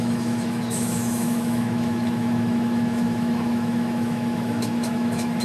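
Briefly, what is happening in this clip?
A steady low mechanical hum.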